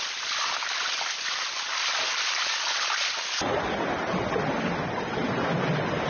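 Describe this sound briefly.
Small sea waves washing and splashing against shoreline rocks, a steady hissing surf.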